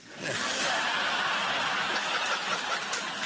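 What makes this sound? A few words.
audience laughter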